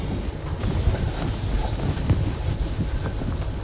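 Chalk writing on a blackboard: a series of short scratching strokes as the chalk is drawn across the board.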